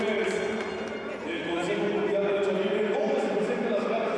Puebla - Mexique
Puebla Arena
Une soirée Lucha Libre
ZOOM H6
Puebla, México, 23 November 2021